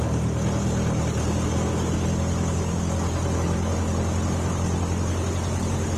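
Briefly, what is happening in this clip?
Lycoming O-360 four-cylinder aircraft engine turning a propeller in a steady ground run, heard from the cockpit, running on a single magneto.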